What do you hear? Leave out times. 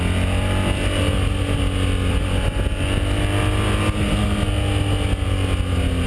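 BMW R1200 boxer-twin motorcycle engine heard from on board while riding down a winding mountain road, its pitch rising and falling several times as the rider rolls on and off the throttle through the bends. Wind rushes over the microphone throughout.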